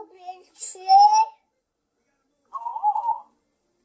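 A toddler babbling wordless baby talk into a phone, with gliding pitch and a drawn-out high note about half a second in, then a pause and a short burst of babble near the end.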